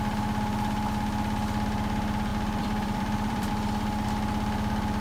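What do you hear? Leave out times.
Hotpoint WMFUG 942 washing machine spinning its drum at a steady speed, a constant motor whine over a low rumble.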